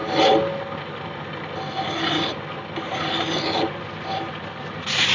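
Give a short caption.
Hand file stroking a brass handle as it turns in a metal lathe, a run of repeated rasping strokes with a faint metallic ring.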